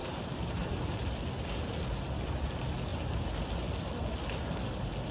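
Fountain water splashing in a steady, even wash.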